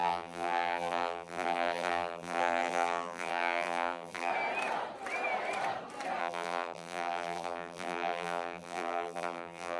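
Concert crowd in a theatre chanting in a steady rhythm, with a few high shrill cries through the middle.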